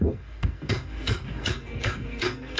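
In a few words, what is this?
hammer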